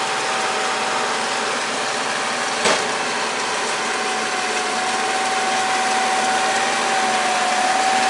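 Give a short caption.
Kubota tractor's diesel engine running steadily while pulling a round baler through rice straw, with a steady whine over the machine noise.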